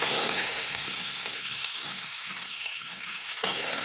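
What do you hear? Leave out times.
Diced onion frying lightly in oil in a kadhai, a steady sizzle, while a metal spatula stirs and scrapes the pan.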